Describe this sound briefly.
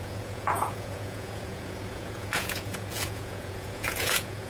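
Kitchen knife slicing red chilies on a plastic cutting board: short, sharp taps of the blade on the board at an irregular pace.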